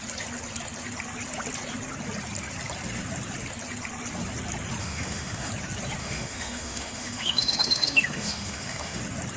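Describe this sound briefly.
A stream flowing and trickling steadily.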